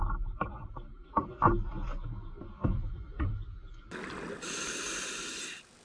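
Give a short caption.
A scuba diver breathing through the regulator underwater.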